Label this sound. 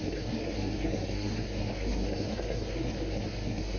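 crickets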